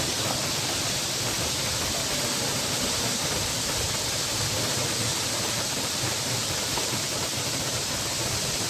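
Waterfall pouring down a rock face into a pool: a steady, loud rush of falling water with no letup.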